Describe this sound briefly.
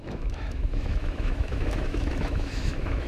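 Mountain bike descending a dry dirt trail at speed: steady wind rush on the camera microphone with the tyres rumbling and the bike rattling over the dirt.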